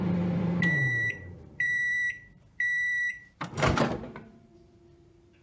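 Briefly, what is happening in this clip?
Microwave oven running with a low hum that drops in pitch and dies away as the cook time ends.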